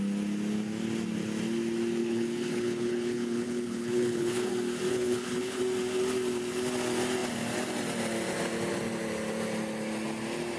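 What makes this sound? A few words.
tractor engine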